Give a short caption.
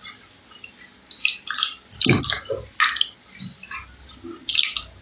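A hand squeezing and kneading soft pulp in a steel bowl of water: scattered wet squelches and small splashes.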